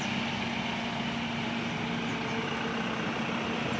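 A small sedan's engine running steadily at low revs as the car drives slowly past.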